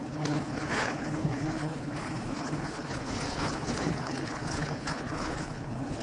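A swarm of giant honeybees buzzing in a steady low drone around their opened nest, with the crinkle of a plastic bag being worked over the honeycomb now and then.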